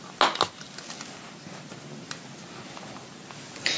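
Handheld hole punch snapping shut through a printed cutout: one sharp click about half a second in, with a smaller click just after as the jaws release, then faint handling ticks.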